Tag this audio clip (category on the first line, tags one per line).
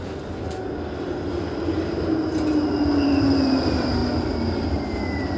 Sound effects > Vehicles
Vehicle
Tram